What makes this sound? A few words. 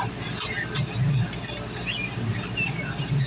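motor studs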